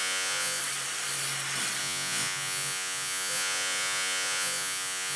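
Angle grinder with an abrasive wheel running steadily against the face of a cast-iron car brake disc rotor, a continuous grinding hiss over the motor's hum, resurfacing the rusty disc.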